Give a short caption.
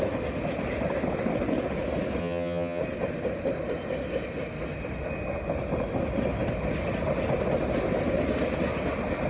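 Freight train of high-sided open-top cars rolling past, wheels running steadily on the rails.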